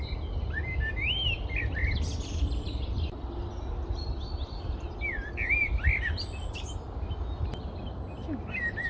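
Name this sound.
bird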